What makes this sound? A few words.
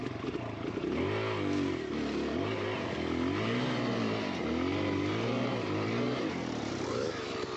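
dirt bike engine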